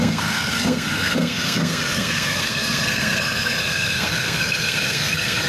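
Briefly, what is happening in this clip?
J94 0-6-0 saddle tank steam locomotive hissing steadily while in steam.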